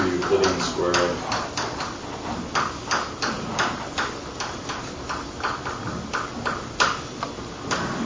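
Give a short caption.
Chalk writing on a blackboard: quiet, irregular clicks and taps of the chalk strokes.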